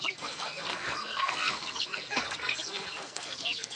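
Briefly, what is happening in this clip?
A flock of poultry feeding, with chickens clucking continuously and many quick short clicks and calls overlapping throughout.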